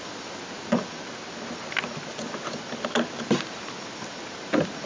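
A handful of light, sharp knocks and clicks, about five spread over a few seconds, from a hollow plastic kayak outrigger float being handled and turned over.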